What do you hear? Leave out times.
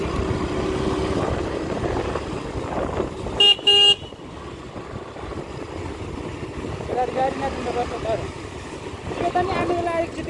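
Motorcycle riding noise, engine and wind rumble.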